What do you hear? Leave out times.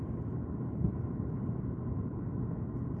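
Car cabin noise.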